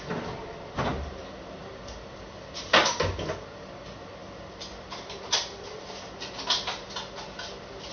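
Kitchen cupboard being opened and things inside handled: a string of separate knocks and clatters, the loudest a quick cluster about two and a half seconds in.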